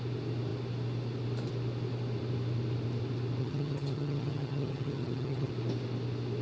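Room tone: a steady low hum with a faint hiss, and a few faint clicks.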